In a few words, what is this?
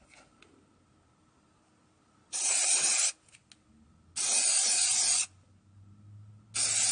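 spray can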